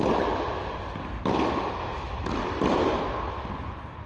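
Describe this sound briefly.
Tennis ball struck by rackets in a steady baseline rally.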